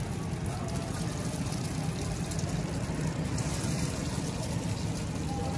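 Oil sizzling on a large flat tawa griddle as egg-battered tikkis shallow-fry, with a louder burst of sizzle about halfway through as another batter-dipped patty goes into the oil. A steady low hum runs underneath.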